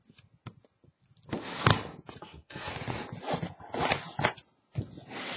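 Large cardboard shipping case being handled and turned on a table. After a couple of quiet seconds, cardboard scrapes and rubs against hands and the tabletop in long stretches, with a few sharp knocks.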